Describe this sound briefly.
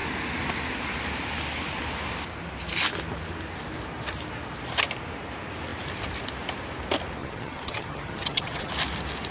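Cat eating dry kibble.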